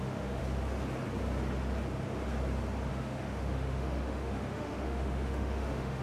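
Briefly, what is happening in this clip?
Boat under way.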